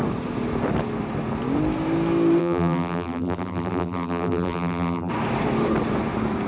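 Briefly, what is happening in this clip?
BMW M4's twin-turbo straight-six heard from inside the cabin, accelerating through the gears: the engine note climbs and drops back at each upshift.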